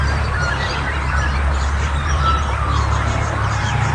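Wild birds calling in the background, with many short, scattered high chirps and whistles, over a steady low rumble.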